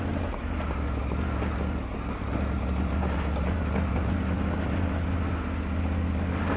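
Triumph Tiger 900's three-cylinder engine running at steady low revs while the motorcycle is ridden along an off-road track, with a few faint ticks over the engine note.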